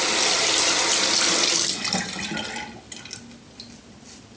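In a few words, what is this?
water tap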